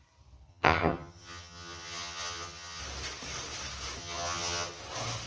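Hands rubbing and scraping damp semolina against a woven wooden bowl, a steady grainy rustle from about a second in, as water is worked into the semolina and fat for mbesses dough. A single sharp knock about half a second in is the loudest sound.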